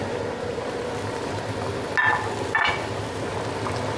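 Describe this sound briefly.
Braising sauce bubbling and sizzling in a wok over a high gas flame as it reduces around a whole fish.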